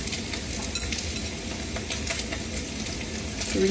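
Steady sizzle of scrambled egg, garlic and onion frying in a hot wok as day-old rice is added a cup at a time, with scattered light clicks and taps.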